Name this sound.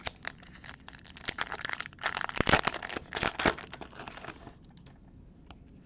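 foil wrapper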